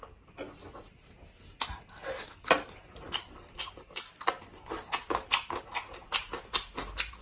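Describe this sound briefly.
Eating pork leg by hand: chewing, lip-smacking and the sticky tearing of meat and skin, heard as many irregular wet clicks and smacks.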